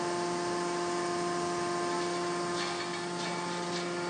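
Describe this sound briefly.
Steady machine hum of running forging machinery: several held tones over an even noise, with no hammer blows struck.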